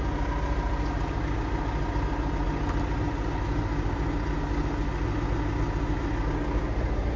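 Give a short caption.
John Deere backhoe's diesel engine idling steadily.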